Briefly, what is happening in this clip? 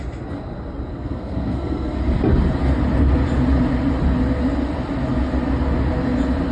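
Electric commuter train heard from inside the car as it sets off again after an emergency stop.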